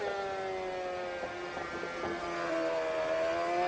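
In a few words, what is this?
engine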